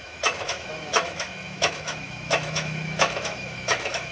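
Shop press working an axle out of its bearing: sharp metallic clicks at an even beat, about one every 0.7 seconds, some of them doubled. A low hum swells and fades in the middle.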